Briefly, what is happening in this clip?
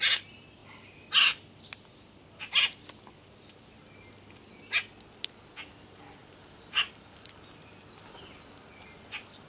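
Common grackles at a plastic hanging seed feeder.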